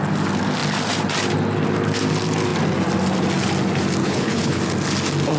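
A steady low motor or engine hum, with a few sharp clicks and crackles about a half and one and a half seconds in.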